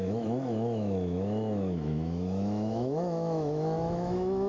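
Zontes 700RR sport motorcycle's inline three-cylinder engine under throttle as the bike rides off, its pitch rising and falling several times, then climbing steadily from about three seconds in before dropping right at the end.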